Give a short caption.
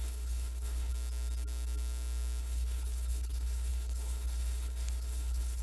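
Steady low electrical mains hum with a buzz of steady tones above it, unchanging throughout, over a faint even hiss.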